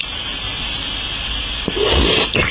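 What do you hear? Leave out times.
Mouth sounds close to the microphone: a few short wet clicks and breaths from lips and tongue, over a steady hiss.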